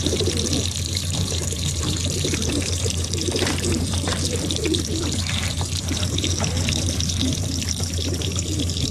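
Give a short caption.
Water running and trickling along the drinking trough of a racing-pigeon transport trailer as the birds are watered, over a steady low hum.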